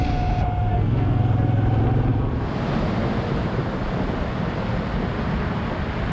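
Moto Guzzi V9 Bobber riding on the road: a low engine hum under wind rushing over the microphone, with the wind hiss growing stronger about two and a half seconds in.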